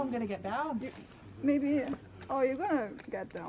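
People's voices in short stretches of talk and exclamation, over a thin steady high insect drone from the rainforest.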